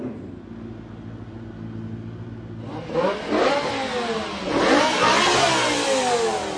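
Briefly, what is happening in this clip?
BMW M5 E60's naturally aspirated 5.0-litre S85 V10 idling, blipped into sharp free revs that rise and fall quickly.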